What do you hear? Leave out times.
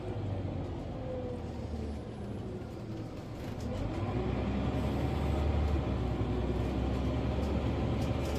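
On board a Scania N94UB OmniCity single-deck bus in motion: the diesel engine and drivetrain run under road noise, with scattered clicks and rattles from the interior.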